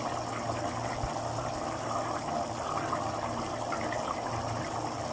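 Black-eyed bean curry bubbling at a steady simmer in an uncovered steel pot, boiling off its water to thicken.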